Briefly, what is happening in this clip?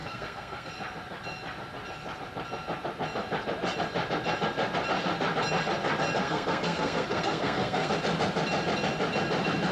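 US Army 2-8-0 steam locomotive No. 610 coming on at speed.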